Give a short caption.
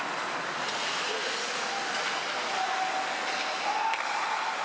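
Rink-side ambience of an ice hockey game: a steady wash of crowd voices and skates on ice.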